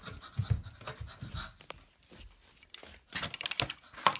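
Breathy panting close to the microphone, with scraping and clattering handling noises from about three seconds in.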